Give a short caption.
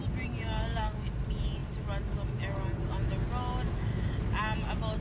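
A woman talking inside a moving car, over the steady low rumble of the car's engine and road noise in the cabin.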